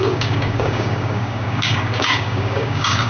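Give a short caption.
Scattered clicks and clinks of small hard toy parts being handled and knocked together, over a steady low hum.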